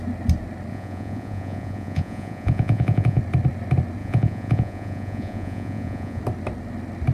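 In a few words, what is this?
radio buttons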